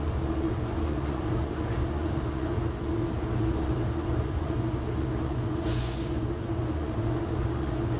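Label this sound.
train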